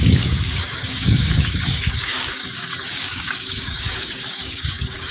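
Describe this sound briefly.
Outdoor standpipe spigot opened.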